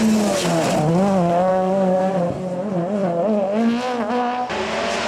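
Ford Fiesta rally car taking a tight right-hand junction, its engine note rising and falling rapidly as the throttle is worked through the corner. The engine sound changes abruptly near the end.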